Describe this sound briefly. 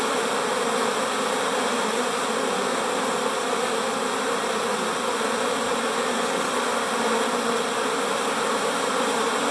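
Many honeybees buzzing as they fly in and out at a hive entrance, a steady, unbroken hum.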